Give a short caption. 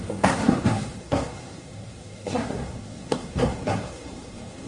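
Cooked rice being tipped into a frying pan of stir-fried vegetables, shrimp and sausage and worked in with a wooden spatula. It comes as several short scraping, rustling bursts.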